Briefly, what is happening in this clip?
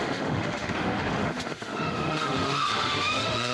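BMW drift car's engine held at high revs as it slides sideways, tyres squealing and smoking.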